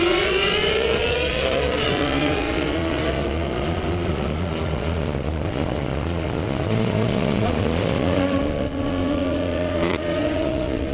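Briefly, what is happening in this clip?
A supercharged BMW E46 M3's straight-six and a Honda CBR600RR's inline-four accelerating hard side by side, engine pitch climbing and dropping back at each of several upshifts.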